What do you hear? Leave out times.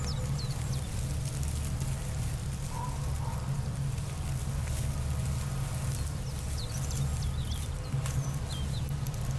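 Outdoor farmyard ambience.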